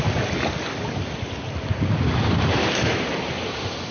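Wind buffeting the microphone over small sea waves lapping and sloshing in shallow water, a steady rushing noise that swells a little midway.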